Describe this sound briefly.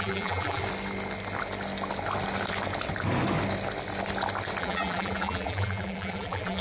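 Prawn masala curry bubbling in an aluminium pot while a metal ladle stirs it, with scraping and small clinks against the pot.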